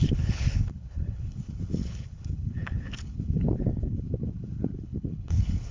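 Loose granite and quartz stones being shifted and picked up by hand on a rubble pile, with a few scrapes and light knocks of stone on stone, over a steady low rumble of handling noise on the phone's microphone.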